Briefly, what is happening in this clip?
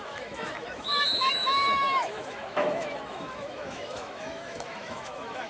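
Spectators chatting.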